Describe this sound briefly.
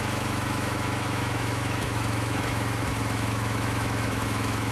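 Predator 212cc single-cylinder four-stroke engine running steadily.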